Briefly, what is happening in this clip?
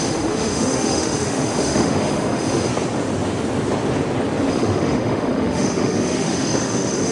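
Freight cars of a long train rolling past steadily, a continuous rumble of steel wheels on rail.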